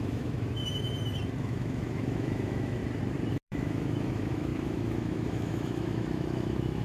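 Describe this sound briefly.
Motorcycle and car engines in slow, stop-and-go traffic, heard from a motorcycle riding among them: a steady low drone of idling and creeping engines.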